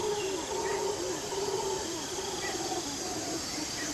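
Tropical forest at dusk: a steady high hum of insects, with a faint, long wavering call from an unseen animal and a few short high chirps.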